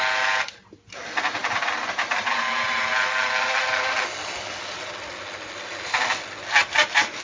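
Small electric blade coffee grinder running with a whine as it grinds cocoa nibs and sugar into a thick paste. It cuts out about half a second in, starts again and runs for several seconds, then gives a few short bursts before stopping near the end. The motor is labouring as the cocoa paste thickens.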